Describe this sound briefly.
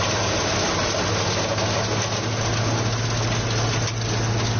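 Deutz-Fahr Agrolux 80 tractor's four-cylinder diesel engine running steadily under PTO load, heard from the driver's seat, as it drives a Maschio Terminator 180 flail shredder mulching crop residue in low first gear.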